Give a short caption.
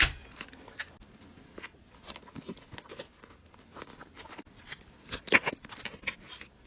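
Thin plastic and cellophane packaging bags crinkling and rustling as they are handled, broken by many sharp clicks and snaps, some of them from a handheld mini bag sealer clamping a bag shut.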